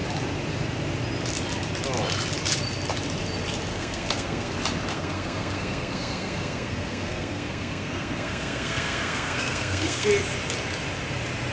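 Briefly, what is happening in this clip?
Road traffic.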